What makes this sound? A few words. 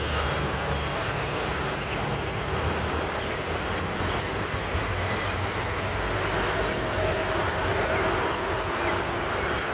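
ambience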